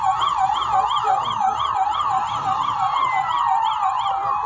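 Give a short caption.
Police vehicle sirens in a convoy.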